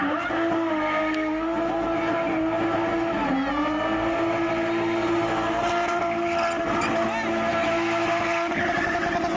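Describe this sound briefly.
BMW E30's M20 straight-six engine held at high revs while spinning, with the rear tyres squealing. The revs stay high and steady, and several times they dip briefly and climb straight back.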